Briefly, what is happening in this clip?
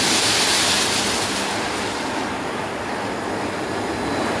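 Automatic car wash machine running: water spray and spinning wash brushes hiss in long loud surges.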